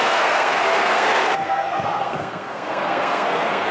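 Football stadium crowd noise, loud for about a second and a half after a goal chance, then cutting off suddenly to a quieter, steady crowd hum.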